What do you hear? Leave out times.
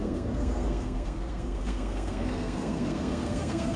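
Steady, loud rumble of a dark-ride vehicle rolling along its track.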